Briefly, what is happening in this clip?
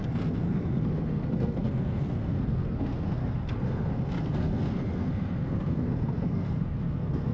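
Chance Rides Big Dipper family roller coaster train running its course: a steady, loud rumble of wheels on steel track, with a few clanks along the way.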